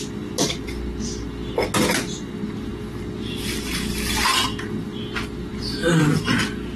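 Parts being handled on a workbench: a plastic bag rustling, with scattered light clicks and knocks as plastic pieces are set down. The loudest, a duller knock, comes near the end.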